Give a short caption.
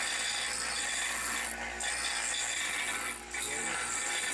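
A 150 mm bench grinder runs with a steady motor hum while a lump of tatara-smelted sand-iron bloom is pressed against its wheel.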